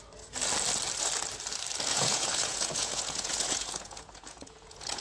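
McDonald's paper burger wrapper crinkling and rustling as it is unwrapped from a McChicken sandwich: loud, for about three seconds from just under a second in, with a short crinkle again near the end.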